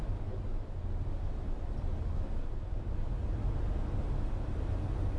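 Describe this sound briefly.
Scania R410 truck's 13-litre inline-six diesel running steadily under way, a deep, even drone with road noise over it.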